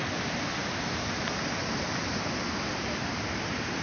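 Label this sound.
stream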